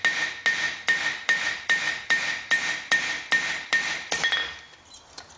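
Blacksmith's hammer striking a red-hot 3/4-inch round bar of 4140 steel on a Cliff Carroll anvil, flattening the sides of a hot-cut chisel blank. The blows come in a steady rhythm of about two and a half a second, each followed by a short ring from the anvil. The blows stop for about a second past the middle, then start again.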